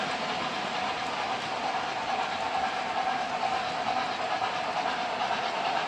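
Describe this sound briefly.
O gauge model trains rolling on three-rail track: a steady rattle and rumble of wheels and cars.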